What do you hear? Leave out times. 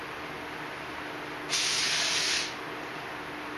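Compressed-air paint spray gun spraying paint in bursts of hiss.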